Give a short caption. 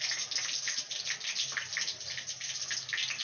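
Tempering spices crackling and spitting in hot oil in a kadhai.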